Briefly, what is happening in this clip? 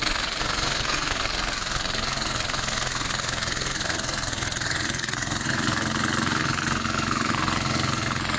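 A two-wheel walk-behind hand tractor's engine running steadily as it works through a rice field.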